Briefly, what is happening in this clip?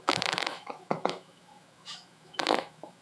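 Striped knee tarantula crunching a cricket in its fangs, heard very close.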